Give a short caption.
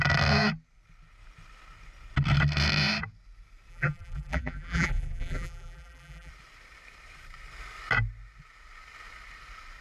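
Skis running over packed snow with a steady rushing hiss and wind on the helmet camera's microphone. Several loud bursts of scraping, rushing noise come from the ski edges biting into the snow in the turns or from gusts hitting the microphone.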